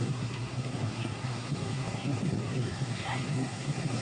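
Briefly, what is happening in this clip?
Road traffic running steadily.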